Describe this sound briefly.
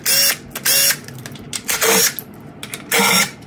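Hand ratchet clicking in short runs as bolts are backed out of the timing cover and cam sprocket at the front of a GM LQ9 6-litre V8 block, with metal clinks between strokes.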